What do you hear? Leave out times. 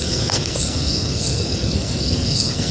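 A chorus of crickets and other insects.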